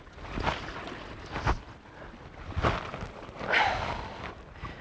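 Fly line swishing through the air in a series of false casts, about one swish a second, with a longer hiss near the end as the line shoots out, over wind on the microphone.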